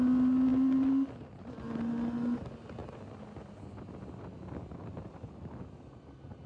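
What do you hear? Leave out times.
Motorcycle engine accelerating through three gears, the note rising in each gear and dropping back at each shift, heard from the rider's seat.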